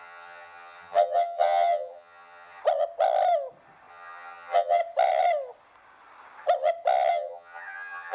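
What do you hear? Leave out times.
Spotted dove cooing.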